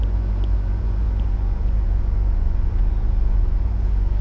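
A steady low background hum, with a few faint ticks.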